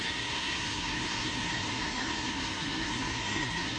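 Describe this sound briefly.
FPV quadcopter's brushless motors and propellers whining in flight, recorded by the GoPro mounted on the drone, with a rushing hiss of prop wash. The whine holds a nearly steady pitch throughout.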